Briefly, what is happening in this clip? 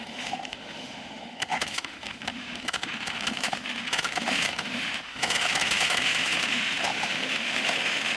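Specialized Epic Pro mountain bike descending dirt singletrack at speed: a steady crackling rush of tyres over the trail.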